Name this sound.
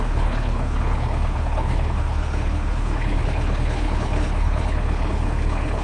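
tractor engine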